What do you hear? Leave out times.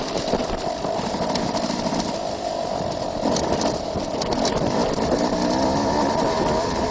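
Suzuki RM250 two-stroke motocross engine ridden hard, its pitch climbing and dropping again and again as the throttle is worked and gears are changed.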